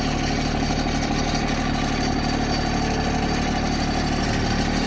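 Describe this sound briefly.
Compact tractor's engine running steadily, heard from the driver's seat, while its front loader tips out a bucket of compost.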